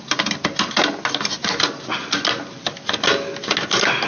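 Irregular metallic clicks and taps, several a second, from a sheet-metal electrical disconnect box being handled as its disconnect is put back on.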